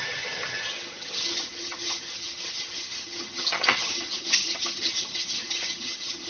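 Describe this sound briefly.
Small hand roller spreading iron-on veneer glue over thin wood veneer: faint rolling and rubbing strokes with rapid light clicks, in two long runs with a short pause between.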